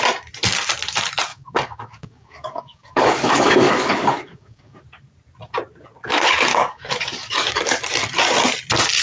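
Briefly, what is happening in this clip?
Foil trading-card pack wrappers crinkling and being torn open by hand, along with cardboard card-box handling. The sound comes in irregular bursts with short pauses between them.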